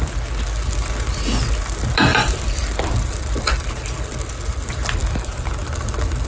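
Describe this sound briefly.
Bread-pudding custard cooking gently in a buttered frying pan on the stovetop, faintly sizzling, with a few light clicks or knocks.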